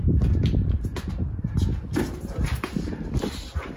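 Sparring with boxing gloves on a concrete slab: sneakers scuffing and stepping, and gloves landing, as irregular thuds and scuffs over a low rumble, with one sharper hit about two seconds in.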